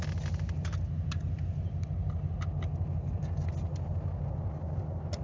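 Wind buffeting the microphone as a low, steady rumble, with a few faint scattered clicks.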